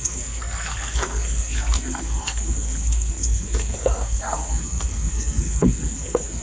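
A steady high-pitched insect drone, with scattered small clicks and chirps and two sharp knocks about five and a half seconds in.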